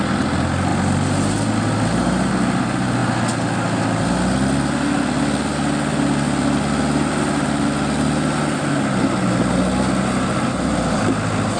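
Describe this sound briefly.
Diesel engine of a pick-and-carry hydra crane running steadily, its speed rising and falling several times while the crane works a lift.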